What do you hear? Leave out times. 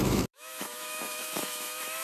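Leaf blower running steadily and blowing dry leaves: a constant motor hum with a rush of air.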